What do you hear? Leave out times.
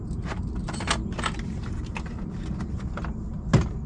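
Handling noise from a plastic Milwaukee Packout tool case: a run of light clicks and knocks as a wireless vacuum gauge is set down and the case is worked open.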